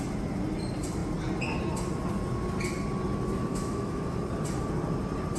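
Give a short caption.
MTR SP1900 electric train rumbling through the tunnel behind the platform screen doors.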